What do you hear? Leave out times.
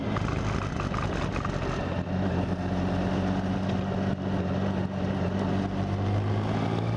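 Motorcycle engine running on the move under a haze of wind and road noise.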